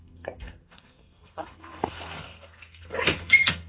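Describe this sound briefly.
A macaw feeding from a metal spoon.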